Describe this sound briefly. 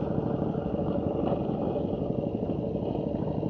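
A small engine drones steadily, slowly fading as it moves away.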